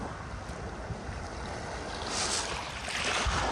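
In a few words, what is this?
wind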